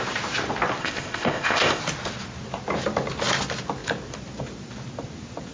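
Soft handling and movement sounds in a quiet room: scattered light clicks and rustles, the most distinct about one and a half seconds in and again about three seconds in, fading toward the end.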